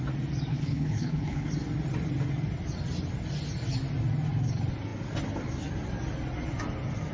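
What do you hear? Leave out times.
Steady hum of street traffic with engines running, broken by a few short light clicks.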